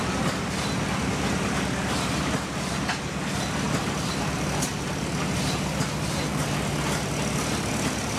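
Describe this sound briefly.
Old stationary gas engine running steadily: an even low drone with irregular clicks and knocks over it.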